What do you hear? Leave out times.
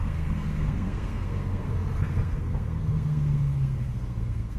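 Seat Leon Cupra 300's turbocharged 2.0-litre four-cylinder on a Milltek Sport exhaust, accelerating hard several times. The engine note climbs and drops back at each gear change.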